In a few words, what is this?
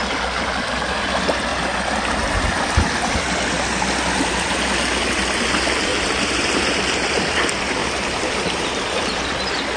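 creek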